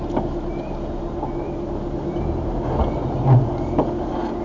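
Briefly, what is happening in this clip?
Suzuki Jimny 4x4's engine running steadily at low speed, heard from inside the cab, with a few knocks and rattles as it crawls over a rough dirt track.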